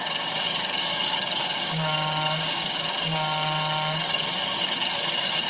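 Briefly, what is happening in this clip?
Sound decoder in a model CNJ DRX6-4-2000 double-ender locomotive playing a diesel engine idling, through the model's small onboard speakers.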